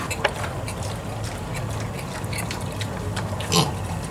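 Sow and piglets in a pen, the piglets suckling at her teats: scattered soft clicks over a steady low hum, and one short pig call about three and a half seconds in.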